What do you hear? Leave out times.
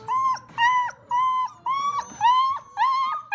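Blue Great Dane puppies, a few weeks old, crying and whining.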